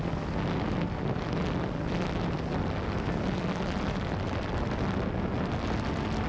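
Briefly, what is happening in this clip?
Camera drone's motors and propellers humming steadily in flight, with wind rushing over the on-board microphone.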